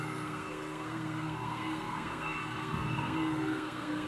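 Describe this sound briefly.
Orange upright vacuum cleaner running steadily as it is pushed over carpet: an even motor hum with a high whine held over it.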